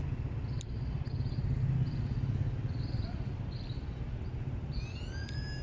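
Outdoor city ambience: a steady low rumble with short high chirps repeating every second or so, and a brief whistled call sliding in pitch about five seconds in.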